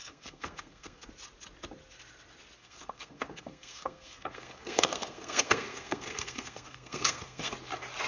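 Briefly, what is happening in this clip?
Scrubbing and scraping on the steering knuckle's metal hub mounting face as the dirt is cleaned off, mixed with scattered metallic clicks and knocks from handling the hub parts.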